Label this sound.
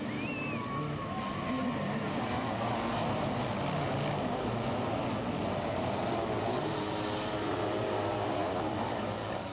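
motorcycle engines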